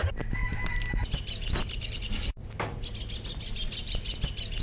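Motorcycle engine cutting off just after the start, then birds chirping, with a few light clicks and knocks.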